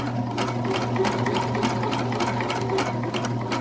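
Electric sewing machine running steadily, stitching through coiled cotton clothesline rope: a steady motor hum with rapid, even clicking of the needle strokes.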